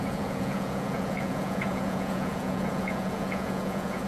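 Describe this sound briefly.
Tos SU-125 heavy-duty engine lathe running under power.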